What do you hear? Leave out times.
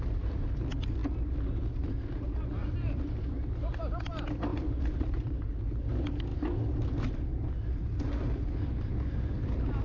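Wind buffeting an action camera's microphone and a steady rumble from a cyclocross bike's knobby tyres running over rough grass and dirt, with scattered sharp rattling clicks from the bike.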